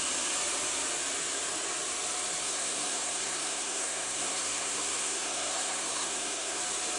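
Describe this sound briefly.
Handheld hair dryer blowing steadily while long hair is blow-dried, a thin steady whine running through the rush of air.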